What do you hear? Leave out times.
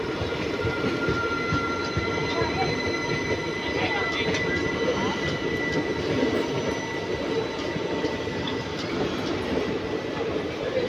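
Indian Railways AC three-tier passenger coaches rolling past at moderate speed: a continuous rumble of steel wheels on the rails, with thin high wheel squeals that come and go.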